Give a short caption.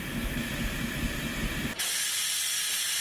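Petrol abrasive cut-off saw running at full speed with a steady high whine.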